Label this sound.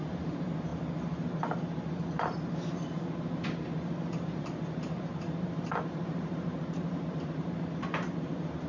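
dishes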